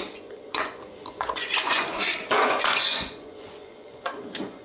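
Stainless steel ring cutter clinking and knocking as it is handled and set down on a wooden cutting board: a couple of sharp clicks, a busy run of metal clinks and rattles in the middle, then two light clicks near the end.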